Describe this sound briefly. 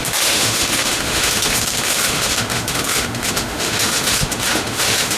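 Clear plastic packaging bag crinkling and crackling as it is handled and pulled open, with a string of sharp little crackles.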